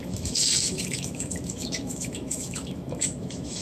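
Coarse pink salt crystals poured into a pot of broth: a brief patter as they fall in about half a second in, then scattered small drips and ticks.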